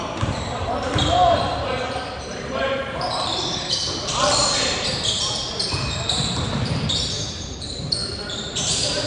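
Basketball dribbled on a hardwood gym court during play, with voices and other court sounds echoing in the large hall.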